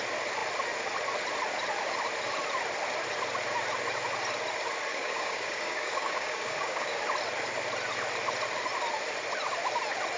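Waves breaking and washing up a sandy beach: a steady surf noise.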